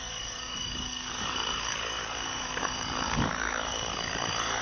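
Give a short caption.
Electric HK600GT 600-class RC helicopter in flight: a steady high whine from the electric motor and drive over the whoosh of the rotor blades. The sound swells and fades as the helicopter moves nearer and farther.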